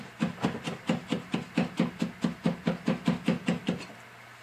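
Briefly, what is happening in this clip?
Kitchen knife chopping garlic cloves on a wooden cutting board.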